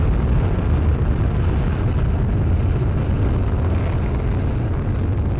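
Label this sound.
rocket engine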